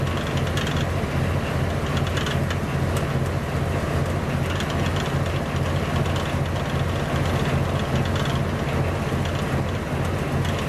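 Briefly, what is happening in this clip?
A steady low engine drone with a fast, even throb, holding the same level throughout.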